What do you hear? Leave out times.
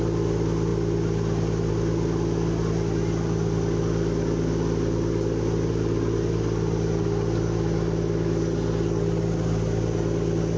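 Riverboat engine running steadily underway, a loud even drone with a deep hum, over water rushing along the hull.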